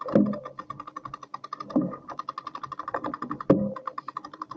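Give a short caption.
Bicycle riding over a rough dirt trail, picked up on a handlebar-mounted camera.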